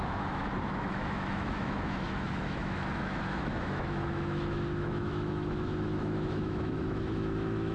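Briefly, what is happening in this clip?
Keeway Superlight 125's V-twin engine running under way at road speed, over a steady rush of wind and road noise.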